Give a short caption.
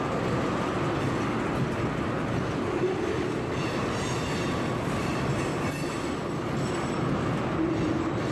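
Tank cars of a long freight train rolling past at close range: a steady rumble and clatter of steel wheels on the rails, with faint high wheel squeals now and then.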